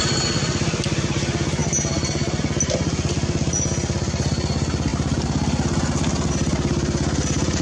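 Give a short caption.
A small engine running steadily at idle, with a fast, even throb.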